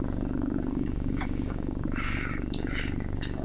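A quiet pause between sentences with a steady low hum in the room, and a few faint, brief soft sounds about one and a half to two and a half seconds in.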